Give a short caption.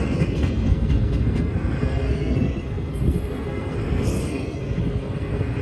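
Double-stack intermodal freight cars rolling past close by: a steady loud rumble of steel wheels on the rails, with repeated clacking as the wheels cross the rail joints.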